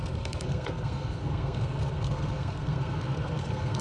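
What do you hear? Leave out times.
Wind buffeting an action camera's microphone, together with bicycle tyre noise on tarmac, during a fast downhill; the low rushing grows steadily louder as speed builds.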